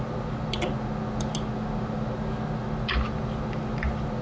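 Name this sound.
computer mouse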